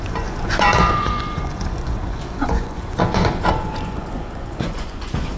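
Kitchen utensils knocking against stainless steel cookware. A clear clink about half a second in rings on briefly, followed by a few lighter knocks and one more short ring.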